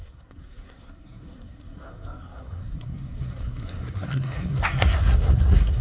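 Low wind rumble on the microphone, growing louder and heaviest in the last second, with scuffs and scrapes on the ice as a person slides across it.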